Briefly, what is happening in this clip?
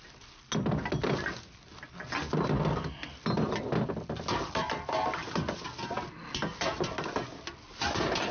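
Glass bottles and cans clinking and clattering as they are rummaged out of a bin, in irregular bursts throughout, with a few bottles ringing briefly.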